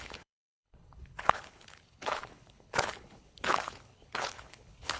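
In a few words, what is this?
footsteps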